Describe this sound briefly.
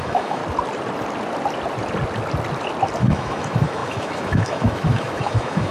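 A shallow creek running steadily over stones.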